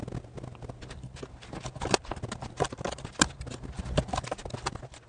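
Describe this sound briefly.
Computer keyboard typing.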